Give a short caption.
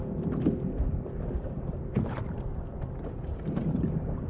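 Wind on the microphone and water moving against a fishing kayak's hull, with scattered light knocks and clicks.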